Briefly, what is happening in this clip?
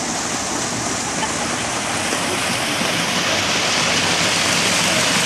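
Running water from garden fountains splashing steadily.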